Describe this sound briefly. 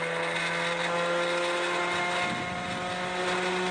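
Starter on a Stinson L-1's Lycoming radial engine winding up with a rising whine that levels off and holds steady.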